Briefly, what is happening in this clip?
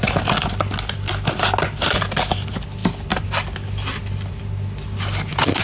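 Stiff clear plastic blister packaging being cut with scissors and pulled apart, crackling and crinkling in sharp irregular snaps.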